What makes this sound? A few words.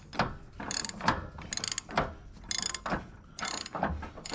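ratchet wrench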